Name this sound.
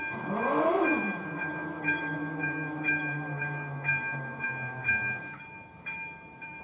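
crossing bell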